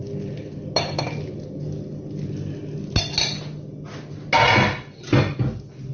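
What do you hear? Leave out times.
Kitchen clatter: a spoon and a glass bowl clink against a pan several times.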